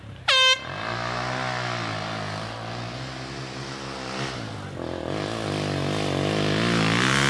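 A short air horn blast about half a second in. Then a dirt bike engine revs hard as it climbs the hill, its pitch rising and falling with the throttle and growing louder in the second half as the bike nears.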